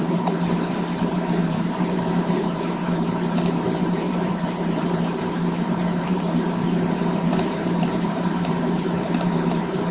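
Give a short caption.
Irregular clicks and taps of a computer keyboard and mouse, over a steady low hum.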